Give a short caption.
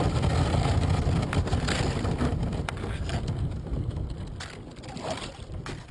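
The plastic hull of an Old Town Vapor 12XT kayak crunching and scraping through thin skim ice: a continuous grinding rumble with sharp cracks of breaking ice now and then.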